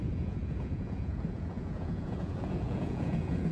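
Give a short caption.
Freight train cars (tank cars, covered hoppers and boxcars) rolling past close by: a steady, heavy low rumble of steel wheels on the rail.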